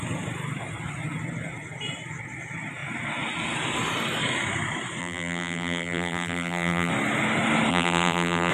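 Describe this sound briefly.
Road traffic passing close: motorcycles, a truck and a bus running by, with vehicle horns sounding several times.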